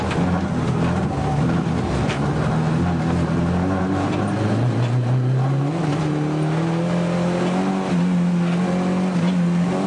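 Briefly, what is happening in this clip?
Opel Corsa A's engine heard from inside the cabin under hard driving.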